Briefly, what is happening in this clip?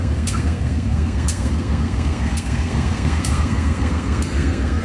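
Pakistan Railways diesel-electric locomotive idling close by: a loud, steady low engine drone.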